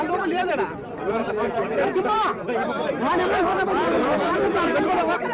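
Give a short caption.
A crowd of men talking over one another: several voices at once, loud and continuous.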